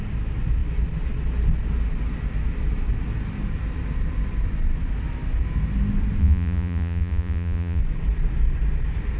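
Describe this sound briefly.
In-cabin driving noise of a Suzuki Every Wagon: a steady low rumble from its R06A turbocharged 660 cc three-cylinder engine at light cruise, around 1,600 to 2,300 rpm, mixed with road noise.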